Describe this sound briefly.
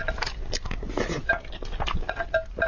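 Close-miked eating: a wooden spoon scooping rice and clinking against a glass bowl in many short taps, some with a brief ring, mixed with chewing and mouth sounds.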